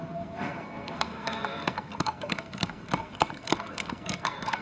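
Metal spoon clinking against the inside of a glass jar as it is stirred, a quick, irregular run of sharp clinks, several a second, that stops abruptly at the end.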